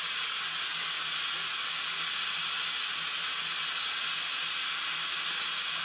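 Steady, unbroken hiss of steam escaping from a standing Andrew Barclay saddle-tank steam locomotive.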